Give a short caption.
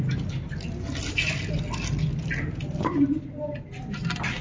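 Small metal parts clinking and tapping against the aluminium crankcase of a Honda Dio 110 engine as they are handled and fitted.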